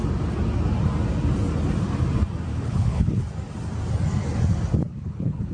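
Steady low motor rumble mixed with wind noise on the microphone. It drops briefly about four and a half seconds in.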